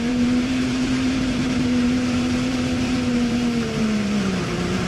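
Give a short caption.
2000 hp Cummins inline-six diesel drag truck idling steadily.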